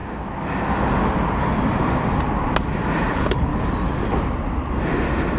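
Steady rushing noise of passing street traffic, with two short sharp clicks near the middle.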